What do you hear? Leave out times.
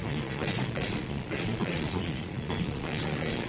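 Oil tank wagons of a freight train rolling past, their wheels clacking over rail joints in a rapid, uneven clatter above a steady low rumble.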